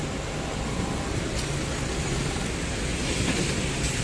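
Argo Parahyangan passenger coaches rolling past close by: a steady rumble of wheels on the rails.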